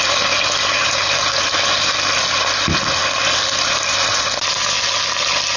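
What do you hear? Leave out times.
Beef roast sizzling in melted butter as it browns in an electric pressure cooker's inner pot: a steady frying hiss.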